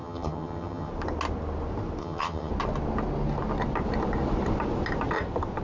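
Irregular light clicks and taps from a DC power splitter and its cables being handled and fitted onto the telescope rig, over a low steady background hum.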